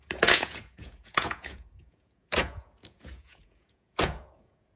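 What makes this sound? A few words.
slime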